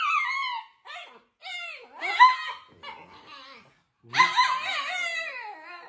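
A small husky-type dog vocalising back in a run of high, wavering yowls and whines that rise and fall in pitch. They come in several phrases with short pauses, the longest near the end. It is the dog's reaction to being barked at.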